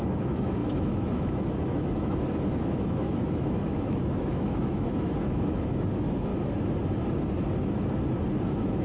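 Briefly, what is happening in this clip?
Steady jet engine and airflow noise of an Airbus A320 on approach, heard inside the passenger cabin.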